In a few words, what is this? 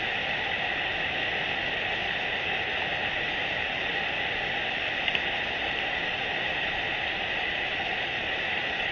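hiss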